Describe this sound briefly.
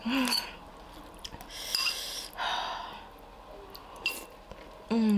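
Eating sounds: a spoon and fork clinking a few times against a bowl of meatball soup, noisy breaths at the hot food, and short hummed sounds of enjoyment.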